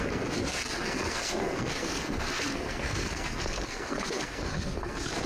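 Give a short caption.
Mountain river water rushing, with wind buffeting the microphone in irregular gusts.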